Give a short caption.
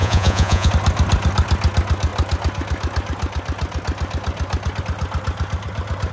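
Single-cylinder diesel engine of a homemade công nông truck running with a steady, evenly pulsing chug.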